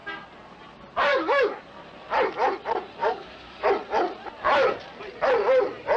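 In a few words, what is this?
dog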